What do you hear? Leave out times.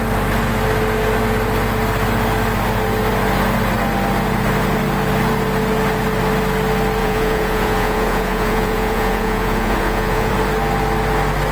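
Automatic atta chakki flour mill plant running: the mills and their conveying machinery make a steady, unbroken drone with a constant whine over a low hum.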